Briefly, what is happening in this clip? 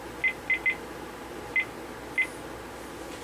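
Sanyo cordless phone handset beeping as its keys are pressed.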